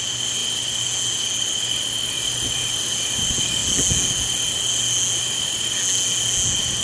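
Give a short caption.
A steady chorus of night insects.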